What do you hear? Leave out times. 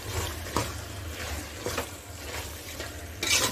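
Chicken and chopped tomatoes frying in a pressure cooker, with a spoon stirring and scraping through them over a soft sizzle and a few light knocks against the pot.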